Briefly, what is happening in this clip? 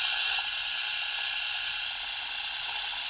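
Sejoy cordless rotary electric shaver running, its pop-up trimmer held to the moustache hairs.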